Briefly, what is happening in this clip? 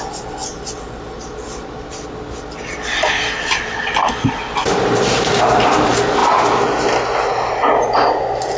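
Small metal pedicure tools clicking and scraping at toenails, in light, scattered ticks.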